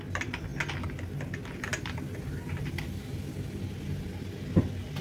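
Spoon stirring ice cubes in a tall glass of iced soda drink: irregular light clinks and taps of ice and spoon against the glass, with one louder knock near the end.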